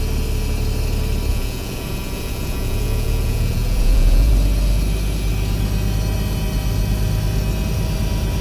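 Old Cummins diesel in a Western Star semi truck idling shortly after a cold start, not yet warmed up. It runs steadily and swells briefly about three and a half seconds in.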